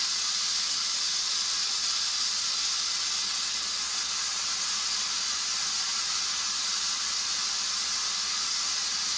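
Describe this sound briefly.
Compressed air hissing steadily out of the valve stem of a 2011 Chevrolet Volt's left rear tire, let out to drop the pressure so the TPMS sensor registers during a relearn. The hiss starts suddenly and does not let up.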